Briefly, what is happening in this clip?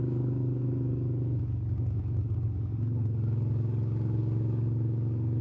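Moto Guzzi California 1400 Custom's V-twin engine running steadily under way, heard from the rider's seat.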